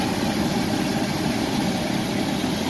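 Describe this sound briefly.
Gas furnace motor running with a steady hum and rush of air.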